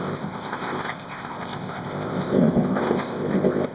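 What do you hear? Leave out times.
A 1¼ horsepower garbage disposal running steadily, churning and circulating margarita mix and ice in a cooler with a sloshing, splashing rush of liquid.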